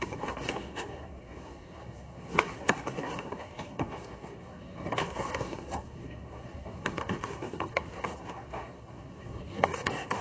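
Scattered light knocks, taps and scrapes of hand food preparation on a table: a knife and utensils working on a board and dish, at irregular intervals.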